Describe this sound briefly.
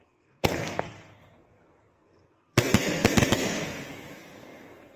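Elephant-brand 'seven step' 3-inch pipe aerial firework firing.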